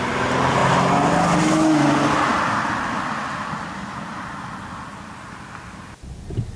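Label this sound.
car engine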